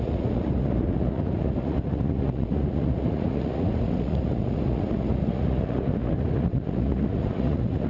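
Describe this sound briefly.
Wind rushing over a helmet-mounted camera's microphone at speed during a downhill skateboard run: a loud, steady low rumble.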